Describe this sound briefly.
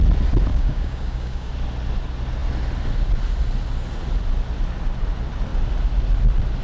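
Cabin noise in a moving car on a wet road: a steady low rumble of engine and tyres.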